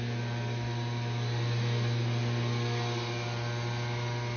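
Steady low hum of a running machine, one even drone with no change in pitch or level.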